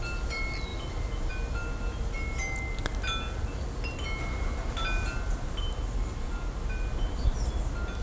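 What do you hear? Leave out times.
Wind chimes ringing faintly: irregular, scattered tinkling notes at several different pitches, each fading away, over a low steady background rumble.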